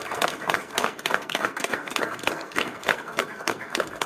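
Audience applauding, a dense patter of hand claps.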